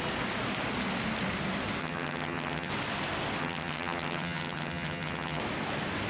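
Steady, even rushing outdoor ambient noise with no distinct events.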